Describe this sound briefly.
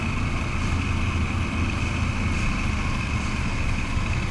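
ATV engine running as it rides along a dirt trail, with wind noise on the helmet microphone.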